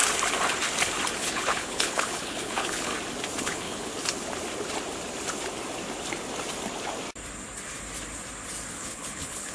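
Rustling and crackling of tall grass and reed stalks brushing as people push through the vegetation. About six and a half seconds in it cuts abruptly to a quieter outdoor background with a faint steady high tone.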